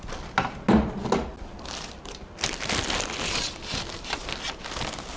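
Packaging crinkling and rustling as telescope tripod legs are pulled out of their wrapping, with a few sharp knocks about half a second in.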